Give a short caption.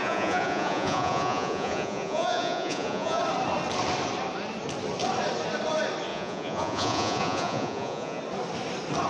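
Boxing gloves landing punches: several sharp thuds scattered through, echoing in a large hall, over indistinct voices calling out.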